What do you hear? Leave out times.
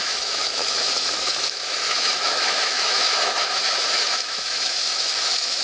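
Water jetting up out of a street storm-drain grate and splashing back onto the pavement, a steady hissing spray. The drain is overflowing, forced back up by typhoon flood water.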